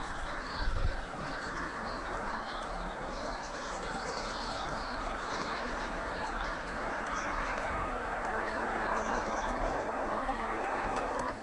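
Small birds chirping and calling, many short high calls overlapping, over a steady outdoor hiss. A brief louder noise comes about half a second in.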